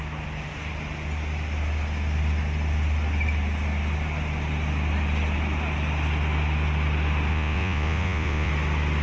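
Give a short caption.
Strizh Talgo passenger train running past on the station track: a steady rush and low rumble of the passing coaches that carries on as the last coach goes by and the train moves off.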